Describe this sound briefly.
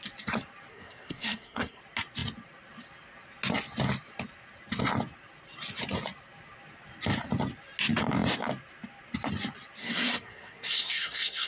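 A person eating from a bowl with a spoon: irregular taps and scrapes of the spoon against the bowl, with chewing between them.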